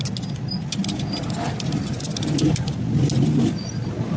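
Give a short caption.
Scattered small clicks and light rattles of fingers handling cord and a crystal stone being knotted into a pendant, over a steady low background rumble.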